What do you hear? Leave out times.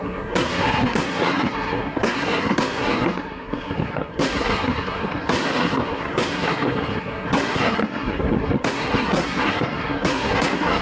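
Fireworks going off in a dense, continuous barrage.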